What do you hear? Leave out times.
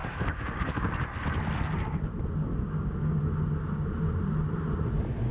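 Audio from cameras mounted on racing road bicycles: wind rushing over the microphone and tyre noise on the road, changing in character at each cut between cameras.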